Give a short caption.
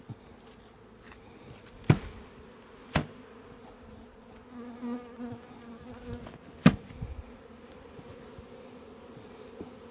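Honeybees buzzing steadily in a thick cloud around an opened hive. About eight sharp knocks of hive boxes and a hive screen being lifted and banged down as the bees of a queenless, drone-laying-worker colony are shaken out.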